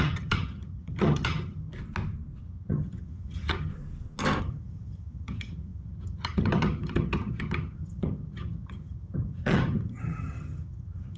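Husqvarna 455 Rancher chainsaw parts being handled and fitted, the choke linkage being worked into its lever: irregular sharp clicks, taps and knocks of plastic and metal parts, with the loudest knock about nine and a half seconds in followed by a short rattle.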